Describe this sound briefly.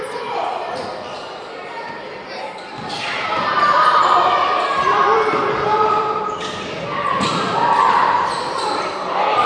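A basketball bouncing on a gymnasium's hardwood court, with players and spectators talking and calling out.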